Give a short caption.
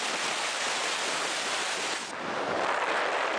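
Loud, steady rush of wind and road noise from a Scania G420 truck moving at highway speed on a wet road, with no distinct engine note.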